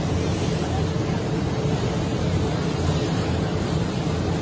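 Boat engine running with a steady low drone, under a constant rush of wind and water noise.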